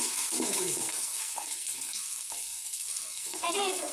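Sliced onions frying in hot ghee with a steady sizzle, just tipped into the pan.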